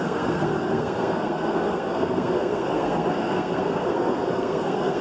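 R68 subway cars departing the station and passing close by, a steady, loud noise of wheels running on the rails.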